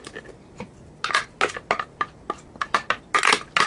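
A plastic blender jar tapping and knocking against a stainless steel pot while dosa batter is poured out: a run of irregular sharp taps, several a second, loudest near the end.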